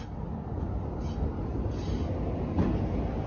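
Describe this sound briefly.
British Rail Class 33 diesel-electric locomotive, with its Sulzer eight-cylinder engine, running slowly past as it arrives.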